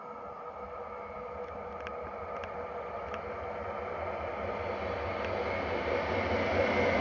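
Koleje Mazowieckie Stadler Flirt electric multiple unit running into the station, growing steadily louder as it nears, with a steady electric whine over the wheel and rail noise and a few faint clicks.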